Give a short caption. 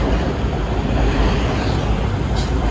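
Steady road traffic on a busy multi-lane city street.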